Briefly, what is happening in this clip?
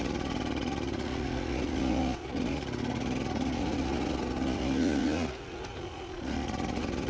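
Beta enduro motorcycle engine under load on rocks, revved in repeated throttle bursts whose pitch climbs and drops.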